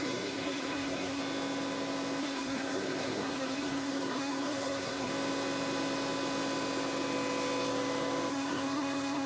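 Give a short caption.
Spindle shaper running steadily with a power feeder pushing a cabinet door panel edge past the cutter: a constant machine hum with a steady tone.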